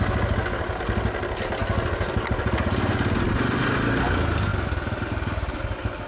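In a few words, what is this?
motorcycle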